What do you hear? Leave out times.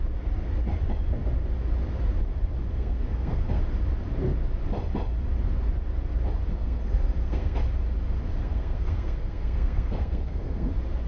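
115-series electric train running along the line, heard from the driver's cab: a steady, loud rumble of motors and wheels on rail.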